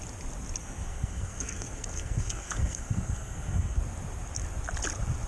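Stream water running over rocks, with a low rumble of wind and handling on the camera's microphone and a few faint ticks and knocks.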